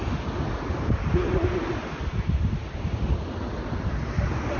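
Ocean surf washing steadily onto the beach, with wind buffeting the microphone.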